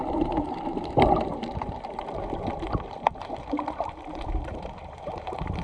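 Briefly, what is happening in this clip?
Muffled underwater water noise heard through a GoPro's waterproof housing, with scattered sharp clicks.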